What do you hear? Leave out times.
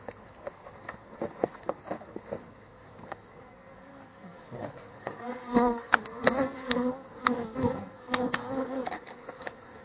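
Honey bees buzzing around an opened bee package.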